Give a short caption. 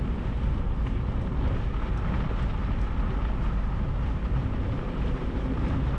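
Wind buffeting a moving camera's microphone: a steady low rumble, broken by a few brief clicks or rattles.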